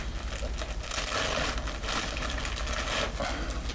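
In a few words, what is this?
plastic bag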